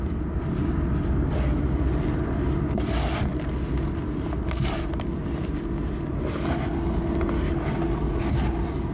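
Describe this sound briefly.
Hands crumbling and squeezing dry cement powder and breaking a molded cement block, giving gritty crumbling with a few sharp crunches scattered through. A steady low hum runs underneath.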